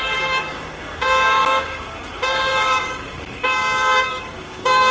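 A vehicle horn sounding five evenly spaced toots, each about half a second long and a little over a second apart.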